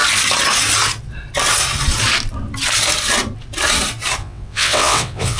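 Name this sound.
crunching material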